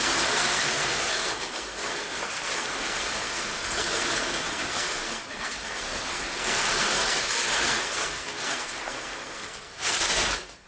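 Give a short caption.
A fabric window curtain rustling as it is handled.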